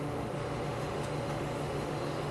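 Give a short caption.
Small electric motor running with a steady, even hum.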